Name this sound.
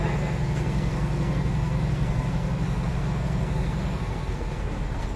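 truck engine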